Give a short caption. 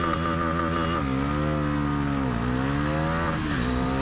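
Bajaj Pulsar NS400Z's 373cc single-cylinder engine revved in short blips.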